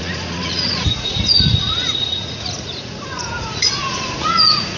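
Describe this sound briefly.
Birds chirping: a scatter of short high chirps and whistles that rise and fall in pitch.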